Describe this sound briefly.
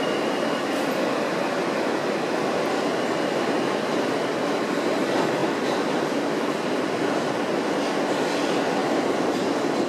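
Steady rumble inside an R160A-1 subway car running on the rails, with a few light clicks of the wheels over the track.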